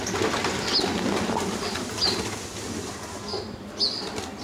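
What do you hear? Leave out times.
A flock of domestic pigeons flapping their wings as they move, take off and land.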